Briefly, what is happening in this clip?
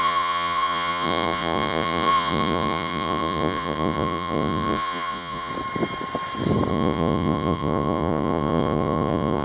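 Boeing B-52H's eight turbofan engines whining at low power during its landing rollout, over a rumble of jet noise.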